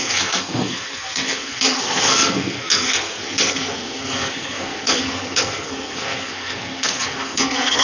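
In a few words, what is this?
stirring pan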